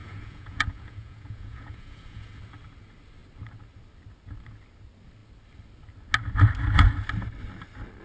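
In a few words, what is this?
wind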